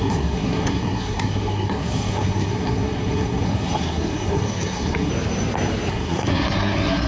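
Footsteps climbing stone steps: shoe heels click on the treads about twice a second, one step near the end struck harder than the rest, over a steady low outdoor rumble.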